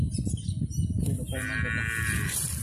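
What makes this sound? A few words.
animal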